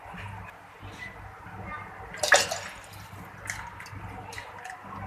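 Milk poured from a packet into a stainless steel pot, a quiet liquid splashing with small drips and clicks, and a brief louder burst about two seconds in.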